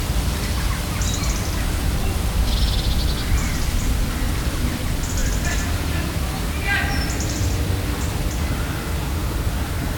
Park Side, Checkendon - Listening on the bench next to the carpark
Listening to Checkendon Exiles v Wheatley King and Queen in the Upper Thames Valley Sunday League match. I arrived a few minutes before half-time. This recording was made from the bench next to the car park. I made the recording with a Tascam DR-40.
Reading, UK, 21 October 2018